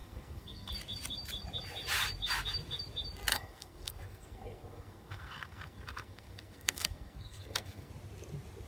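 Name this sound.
bird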